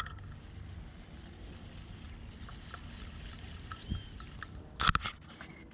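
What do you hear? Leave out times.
Wind rumbling on the microphone.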